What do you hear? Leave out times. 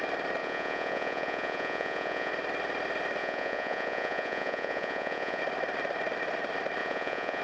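A vehicle's engine running steadily while it drives along, with road noise and a steady high whine over the drone, heard from on board.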